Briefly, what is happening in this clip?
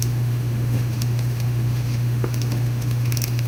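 Small pet parrots pecking and husking seed in a plastic feed cup: a scatter of small, crisp clicks and taps, over a steady low hum.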